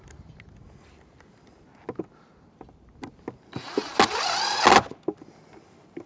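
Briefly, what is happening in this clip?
DeWalt cordless driver running a screw through a metal pipe boot's flange into a steel roof panel.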